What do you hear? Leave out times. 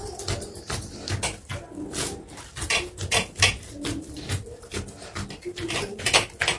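Dough being kneaded by hand in a clay bowl: soft pats and squelches of the dough.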